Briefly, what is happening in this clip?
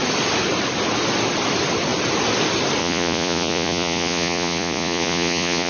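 Steady rushing of a river swollen by heavy rain, flowing fast past a bridge pier, with rain starting to fall again.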